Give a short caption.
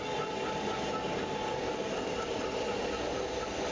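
Four-head spiral scourer making machine running, knitting stainless steel wire into scourer balls: a loud, steady mechanical clatter with a constant hum.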